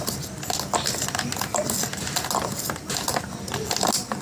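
A metal spoon stirring a glass of mango milkshake, clinking irregularly against the glass, several sharp clinks a second, stopping about four seconds in. The stirring mixes in the sugar, chaat masala and black salt just added.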